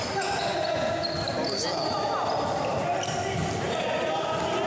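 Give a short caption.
Basketball game sounds in a reverberant gym: a ball bouncing on a hardwood court while players call out.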